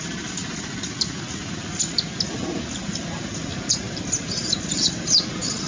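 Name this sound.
monkey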